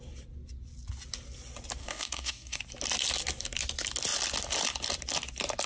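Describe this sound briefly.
A plastic cello pack of Panini Prizm basketball cards torn open by hand.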